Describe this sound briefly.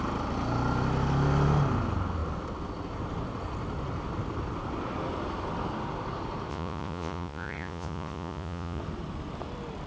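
Motorcycle engine running while the bike is ridden at low speed, its pitch rising and falling with throttle a few times, under steady road noise.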